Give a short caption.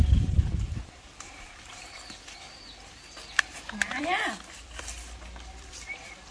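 Crackling and rustling of leafy stems being handled and snapped, a string of sharp clicks.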